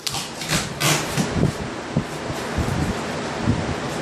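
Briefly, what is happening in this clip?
A melamine-faced particleboard template being worked loose and lifted off a wooden table top.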